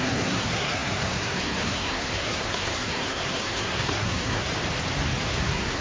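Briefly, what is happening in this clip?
Heavy rain pouring steadily.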